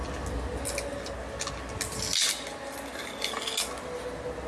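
Small metallic clicks and rattles of a wall-mounted key lockbox and its keys being handled, with one sharp click about two and a half seconds in and a smaller one about a second later.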